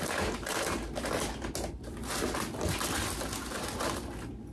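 Plastic snack packaging crinkling and rustling as packages are handled and shuffled on a shelf, with a few light knocks. It thins out and gets quieter towards the end.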